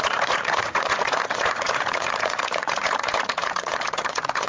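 Crowd applauding, a steady dense clapping that dies away near the end.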